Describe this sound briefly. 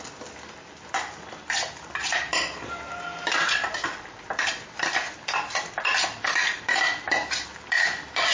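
Stainless-steel kitchen vessels clinking and scraping as thick ground masala paste is scraped out of one steel vessel into a steel pot of cooked kidney beans.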